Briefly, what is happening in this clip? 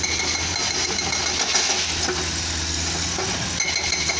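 Hydraulic excavator's diesel engine running steadily under load, with broken limestone clattering and scraping against the steel bucket as it digs.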